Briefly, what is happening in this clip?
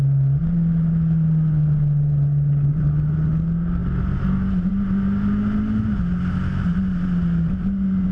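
Radical SR3 SL's turbocharged four-cylinder engine heard from on board the car.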